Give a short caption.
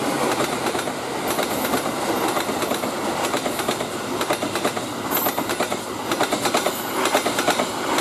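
Trains passing close by.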